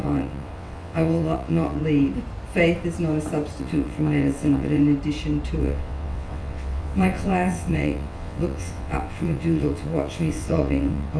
neoscenes: Norie at Glee Books
Glebe New South Wales, Australia